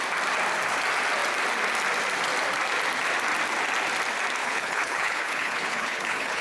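Audience applauding steadily for several seconds, fading out just after the end.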